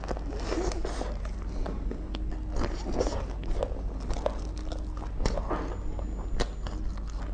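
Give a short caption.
Close-miked eating sounds: a person biting and chewing soft food, with many short sharp mouth clicks and squelches.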